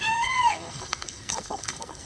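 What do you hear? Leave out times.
Roosters crowing several times.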